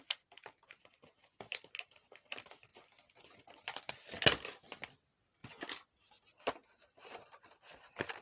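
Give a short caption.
Clear plastic blister packaging crinkling and tearing as it is pulled apart and the toy pieces are taken out.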